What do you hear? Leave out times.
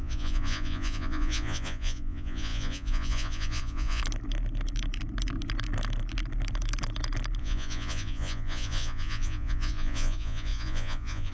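Mountain bike rolling over a loose gravel and dirt trail: a steady low rumble with constant rattling and crunching of the tyres and bike over the stones.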